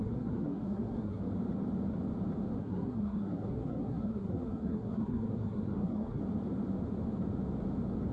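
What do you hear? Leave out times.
Steady road noise heard from inside a moving car: tyre and engine drone while cruising on a multi-lane road.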